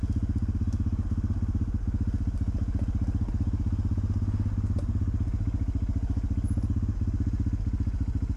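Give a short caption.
Dirt bike engine running steadily at low revs.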